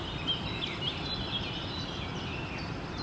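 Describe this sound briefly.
Shallow river flowing over stones with a steady rush, while birds call over it in repeated bursts of quick trills and chirps.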